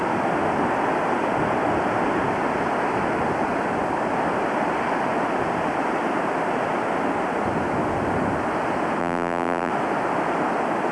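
Steady rushing of a mountain torrent tumbling over a small waterfall. Wind starts buffeting the microphone near the end.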